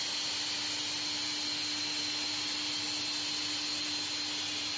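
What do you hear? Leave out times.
Large vertical band saw running and cutting a long wooden plank lengthwise: a loud, steady whirring noise with a high whine and a low hum.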